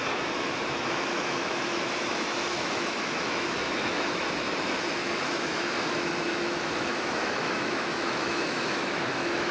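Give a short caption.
Steady rushing noise of jet airliner engines at an airport, with a constant hum.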